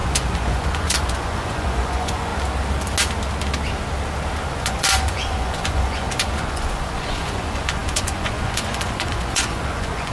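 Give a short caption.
A wood fire of chopped pine and sticks crackling, with sharp irregular pops: a handful of loud snaps among many small ticks.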